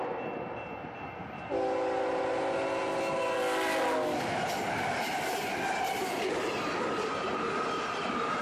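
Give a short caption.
A Canadian Pacific diesel freight locomotive sounds its horn in two long blasts for a grade crossing.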